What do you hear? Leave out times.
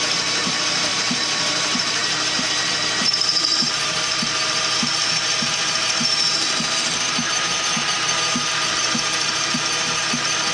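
Metal lathe running under power while the tool takes a cut along a metal tube.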